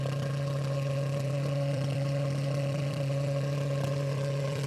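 Small 2 lb-thrust pulse jet engine running steadily on propane: a loud, even, low buzz that holds one pitch without rising or falling.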